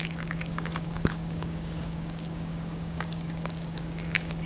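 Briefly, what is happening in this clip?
Devon Rex cat chewing and biting raw duck gizzard, giving wet clicks and crunches at uneven intervals, the tough gizzard hard for it to chew through.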